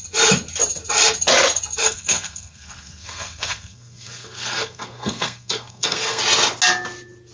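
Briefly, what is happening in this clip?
Handling noises of lamp cord being fished out through the lamp's 1/8-inch iron pipe.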